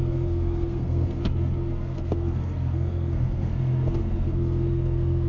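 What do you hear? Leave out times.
Takeuchi TB235-2 mini excavator's diesel engine running steadily under working load, heard from the operator's cab, with a steady tone over the low engine drone. A few light knocks come as the bucket works at a stump.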